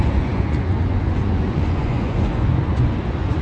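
Steady street noise: a low, even rumble of road traffic.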